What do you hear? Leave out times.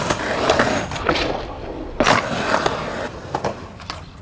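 Skateboard wheels rolling on concrete, broken by the sharp clacks of board pops and landings.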